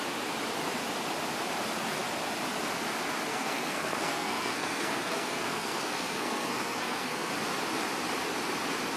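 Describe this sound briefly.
Creek in flood: fast, muddy floodwater rushing and churning in a steady, unbroken torrent.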